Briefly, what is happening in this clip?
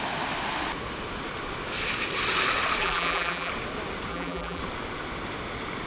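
Shallow rocky river running.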